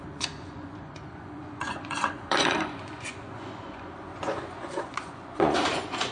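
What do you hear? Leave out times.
Metal hand tools and parts clinking and clattering against the metal housing of a disassembled electric wet sander and the workbench: scattered light clicks.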